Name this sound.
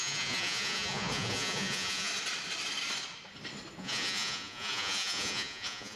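metal clatter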